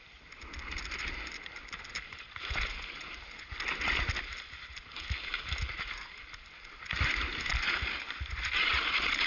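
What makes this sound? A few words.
skiing on snow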